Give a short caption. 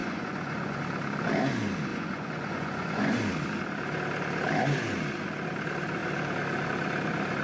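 MV Agusta F4 RR inline-four engine idling in neutral.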